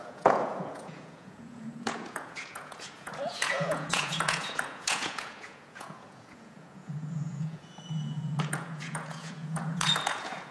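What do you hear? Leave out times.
Table tennis ball clicking off rubber-faced bats and the table in rallies, a string of sharp irregular ticks over the low hum of a sports hall.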